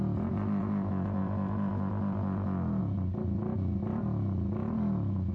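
Drag-racing motorcycle engine revved with the throttle: its pitch jumps up at the start, wavers and sinks back over the next few seconds, blips up once more about five seconds in, then settles to a steady idle.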